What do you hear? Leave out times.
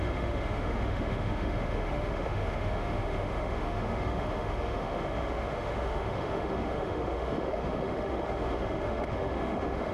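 Eurocopter EC130 helicopter heard from inside its cabin as it descends to land: a steady, loud engine whine over the fast low pulsing of the main rotor.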